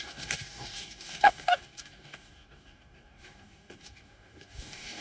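A small dog gives two short, high yips in quick succession about one and a half seconds in, with scattered faint taps and clicks around them.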